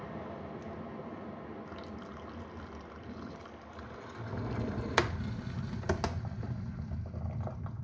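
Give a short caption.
Breville one-cup hot water dispenser heating with a steady hiss.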